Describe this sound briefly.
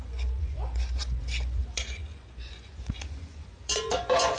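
Spoon stirring and scraping in a metal saucepan, with scattered clinks of metal, over a steady low rumble.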